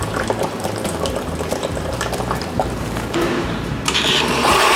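Vinegar trickling faintly into a countertop blender jar, with a few light clicks. Near the end the blender's motor switches on and runs loudly, emulsifying the vinaigrette.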